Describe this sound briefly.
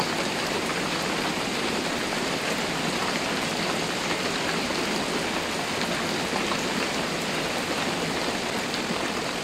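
Steady rain falling, an even hiss throughout, with a couple of sharp ticks.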